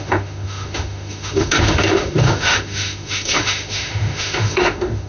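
Electric dough-kneading machine running quietly, mixing butter into flour, with a low steady hum and a few scattered light knocks.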